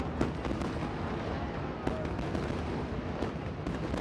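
Aerial fireworks bursting: several sharp bangs, about a second apart, over a continuous rumble and crackle of shells.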